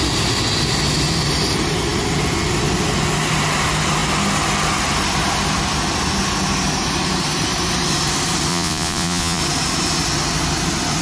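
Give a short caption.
Boeing 787-10's jet engines idling, a steady rumble and hiss.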